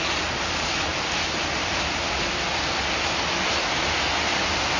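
Mint leaves, greens and fish frying in a wok, giving a steady, even sizzle as they are stirred.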